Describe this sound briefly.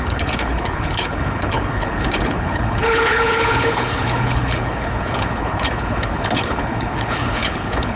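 Steady outdoor traffic hum with scattered small clicks and taps of hand tools and metal bracket parts being worked under a car's hood.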